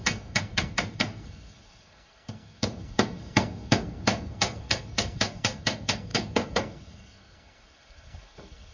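Hammer blows on bamboo framing, likely driving nails: a quick run of about seven blows, a single blow, then a longer run of about seventeen that quickens to roughly four or five a second before stopping.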